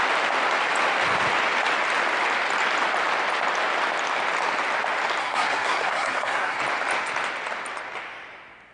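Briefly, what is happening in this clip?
Audience applauding.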